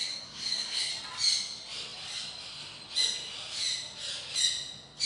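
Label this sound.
bird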